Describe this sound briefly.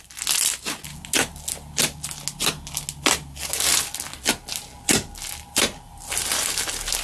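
Hands squishing, stretching and folding a lump of blue slime mixed with small coloured bits, giving a dense, irregular run of sticky clicks, pops and crackles as air pockets burst and the slime tears and sticks to the fingers.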